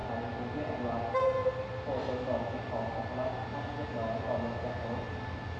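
QSY-class diesel-electric locomotive running at the platform with a steady low engine drone, with one short horn toot about a second in. People's voices go on underneath.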